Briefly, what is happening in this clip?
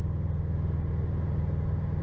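2018 Subaru STI's turbocharged 2.5-litre flat-four, on a COBB Stage 3 flex-fuel tune running E85, heard from inside the cabin: idling.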